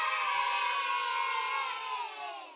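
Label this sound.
children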